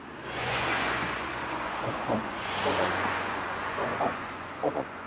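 Road traffic: cars passing by, with two louder passes about a half and two and a half seconds in, over a steady low engine hum.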